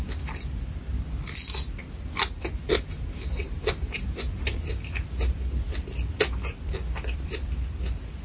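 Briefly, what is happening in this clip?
Close-miked eating by hand of fried shrimp, rice and lettuce: biting and chewing with many sharp clicks and crunches from the mouth.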